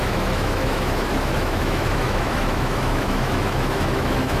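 Military helicopter in flight, heard from inside the cabin with the side door open: a steady, loud rush of rotor, engine and wind noise.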